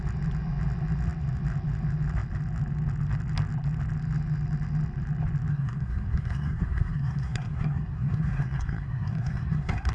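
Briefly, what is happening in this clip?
Steady, heavy low rumble of wind buffeting an action camera's microphone on the move, with a few sharp knocks from bumps in the road.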